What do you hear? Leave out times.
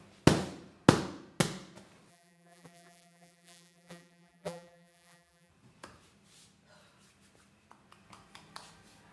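A cushion and wicker chair being handled on a wooden stage.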